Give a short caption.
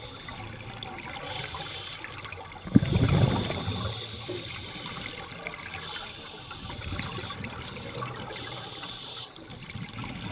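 Scuba diver breathing underwater through a regulator.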